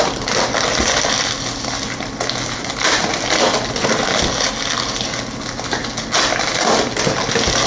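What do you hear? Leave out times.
Topps Chrome trading cards handled and sorted by hand: irregular sharp clicks and taps as cards are flicked and set down, over a steady crinkly rustle.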